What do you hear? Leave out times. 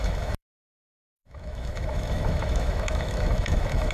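Riding noise on a bicycle: wind buffeting the microphone over tyre and road rumble, with scattered clicks and rattles.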